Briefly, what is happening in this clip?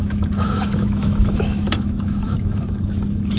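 Minn Kota electric trolling motor on a kayak running with a steady low hum, with a few light clicks and knocks over it.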